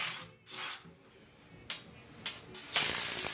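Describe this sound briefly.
Cordless impact driver backing out the 7/16-inch bolts that hold down a sump pit lid. It runs in a string of short bursts.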